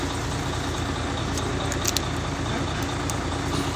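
A vehicle engine idling steadily with a low rumble, with a couple of light clicks about two seconds in.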